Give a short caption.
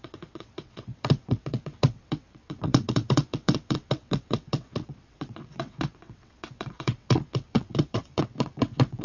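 Fingertips and nails tapping rapidly on a stiff white board, a quick run of light taps and scratches.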